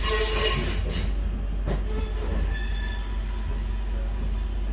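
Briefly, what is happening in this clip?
Passenger train running on the rails, heard from inside the carriage.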